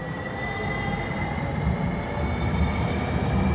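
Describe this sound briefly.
Red Siemens San Diego Trolley light rail car passing close by on street track.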